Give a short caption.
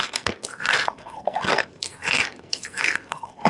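Crunching and chewing of dry chunks of edible clay, with bites snapping off pieces.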